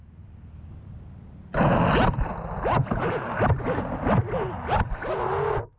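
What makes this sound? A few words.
drone motors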